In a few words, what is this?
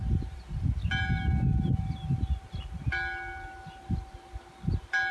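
bell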